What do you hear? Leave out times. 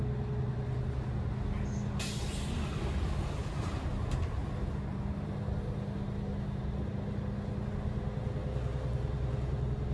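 The Cummins ISL 8.9-litre six-cylinder diesel of a New Flyer D40LF city bus running under way, heard from inside the bus, its engine note rising and falling with speed and gear changes.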